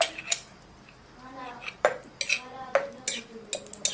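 Metal fork clinking against a glass jar as oily pickled peppers and cucumbers are scooped out into a ceramic bowl: about ten sharp, irregular clinks with a short ring.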